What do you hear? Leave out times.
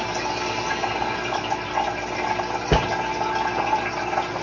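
Steady trickling and bubbling of water in a turtle tank, typical of an aquarium filter running.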